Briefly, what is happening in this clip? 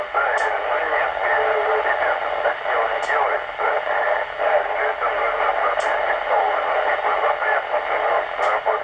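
Weak FM voice transmission from a 2-metre echolink station, heard through a Yaesu transceiver's speaker as narrow, band-limited radio audio mixed with hiss, its strength rising and falling as the signal fades.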